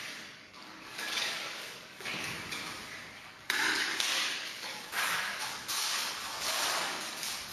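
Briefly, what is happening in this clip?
Sheets of green laminate underlay being handled and cut on a concrete floor.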